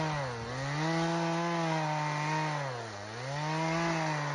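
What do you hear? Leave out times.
Chainsaw running at high revs while cutting oak, its engine note sagging and recovering again and again as the chain bites into the wood.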